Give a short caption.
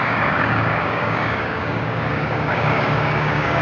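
Steady road traffic on a city bridge.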